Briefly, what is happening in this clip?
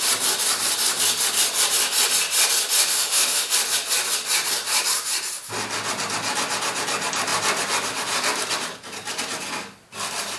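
Sandpaper on a hand sanding block rubbing back and forth over body filler on a Lada Niva's steel front wing, in quick, even strokes with a few brief pauses.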